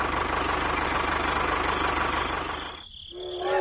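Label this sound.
train whistle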